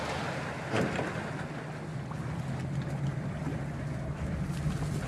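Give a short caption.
Pontoon boat's outboard motor running under a steady rush of water and wind noise.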